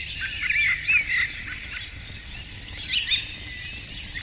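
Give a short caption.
Songbirds singing and chirping in overlapping short phrases.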